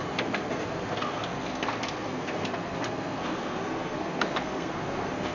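Irregular light clicks and rustles of computer power-supply cables and their plastic connectors being handled and pushed about inside a metal PC case, over a steady background noise. The clicks come singly and in close pairs, about nine in all, the sharpest near the start and just before four and a half seconds in.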